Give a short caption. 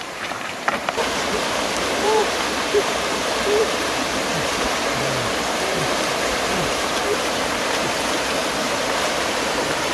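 Steady rush of a fast-flowing river.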